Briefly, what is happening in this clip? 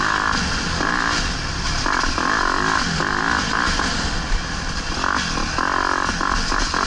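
Off-road dirt bike engine revving up and down as it is ridden over a rocky trail, with frequent knocks and rattles from the bike bouncing over rocks.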